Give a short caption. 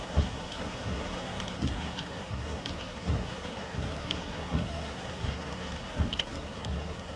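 Heavy rain drumming on a car's roof and windshield, heard from inside the car.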